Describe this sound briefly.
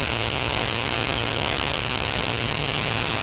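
Steady outdoor background noise.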